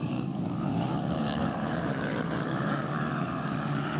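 A pack of motocross bikes accelerating hard off the start line, many engines at full throttle together in a loud, continuous mass of engine noise.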